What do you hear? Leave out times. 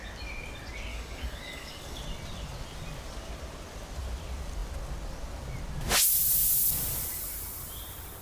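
Wild birds calling outdoors.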